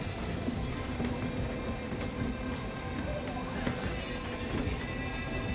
venloer str. - karussell / little merry-go-round
repeatin machine noise of a little merry-go-round